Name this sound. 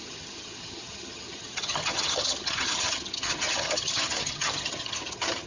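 clam shells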